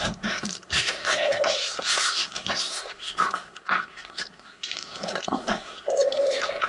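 Bone folder rubbing along a fold in cardstock to sharpen the crease: a faint scratchy scraping in two stretches of strokes, with a sharp click about three and a half seconds in.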